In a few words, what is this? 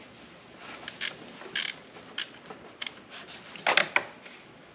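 hand tools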